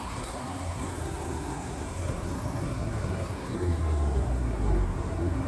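BMW B58 turbocharged inline-six with a catless downpipe and stock exhaust, coming down off a dyno pull: a high whine falls steadily in pitch over the engine's lower note. The low exhaust sound swells again about four seconds in.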